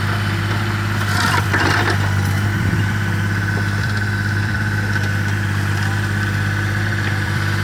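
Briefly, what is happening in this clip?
Tractor diesel engine idling steadily.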